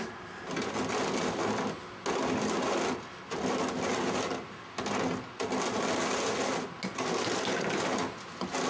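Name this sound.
tapping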